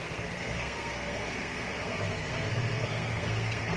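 Steady background hiss with a low hum underneath, growing slightly stronger in the second half, with no distinct events.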